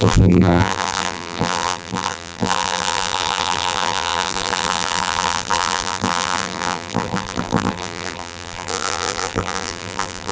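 Felt-tip Sharpie marker scratching and rubbing across paper in many short strokes as dark areas are filled in, strongest in the middle of the clip. At the very start there is a brief, low voice sound, the loudest thing in the clip.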